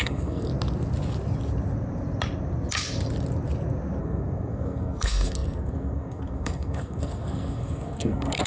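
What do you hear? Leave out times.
Knapping tools working the edge of a rhyolite preform: scattered sharp clicks.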